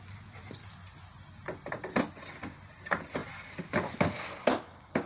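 Solid alder table leaves knocking and clattering against the table frame as they are slid into the storage compartment under the top: a run of sharp wooden knocks, several in quick succession from about one and a half seconds in.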